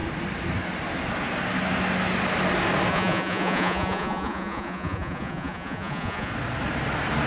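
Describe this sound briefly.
Road traffic passing.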